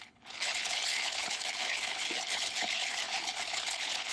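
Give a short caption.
Ice cubes clattering against the sides of a plastic tub as a long metal spoon stirs them quickly through avocado milk, in a steady run of clinks with a few short pauses.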